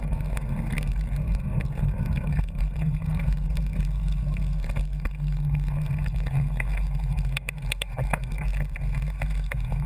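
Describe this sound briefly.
Steady low wind rumble on the microphone of a camera moving fast along a dirt trail, with scattered rattles and knocks from riding over rough ground.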